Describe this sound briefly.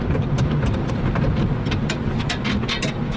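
Socket ratchet wrench clicking in short runs with pauses as it tightens locking nuts on a steel MOLLE panel, with light metal clinks of the tool and hardware.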